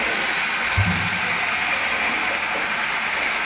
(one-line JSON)
{"title": "Parallel sonic worlds: crossfading from above to below water and back, Blackfriars Pier, White Lion Hill, London, UK - Parallel sonic worlds: crossfading from above to below water and back", "date": "2022-05-16 12:15:00", "description": "Standing on the river bank watching the boats pass the sound they make underwater is inaudible. However, it is loud and often strident. This recording uses a hydrophone and normal microphones. The track starts above water and slowly crossfades below the surface. Water slopping against the pier is heard from both, albeit differently, but the sound of the boats only underwater. Coots call at the beginning.", "latitude": "51.51", "longitude": "-0.10", "altitude": "14", "timezone": "Europe/London"}